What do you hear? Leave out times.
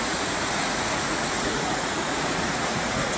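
Fast-flowing river in flood rushing steadily, an unbroken hiss of churning water.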